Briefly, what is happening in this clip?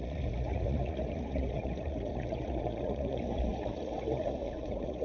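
Scuba regulator breathing heard underwater: bubbly, gurgling exhalations.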